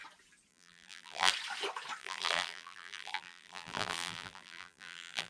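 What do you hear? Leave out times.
Water splashing and sloshing in a hole in the ice as a walleye is lifted out by hand, in several separate bursts.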